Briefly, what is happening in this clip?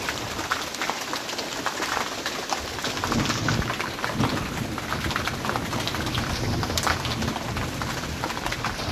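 Steady rain falling: a dense patter of drops, with a low rumble in the later part.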